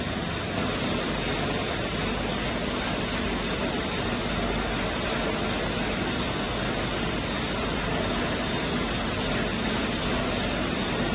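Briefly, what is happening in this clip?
NFC juice filling line running: steady dense machinery noise from the filler and the bottle conveyor.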